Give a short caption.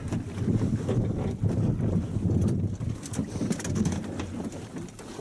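Wind buffeting the microphone on an open boat at sea: an uneven low rumble, with scattered small clicks and knocks.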